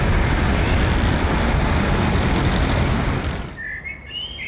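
Steady rush of city road traffic that fades out after about three and a half seconds, followed by a few faint bird chirps.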